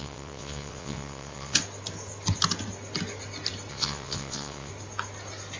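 Typing on a computer keyboard: irregular key clicks, some louder than others, over a steady low hum.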